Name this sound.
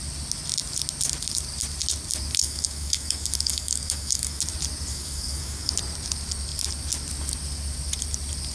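leaf litter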